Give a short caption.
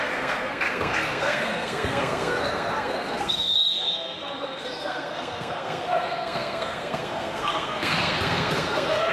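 Volleyball rally in a large, echoing gym: the ball being struck, with players' voices calling out and a few short, high-pitched tones.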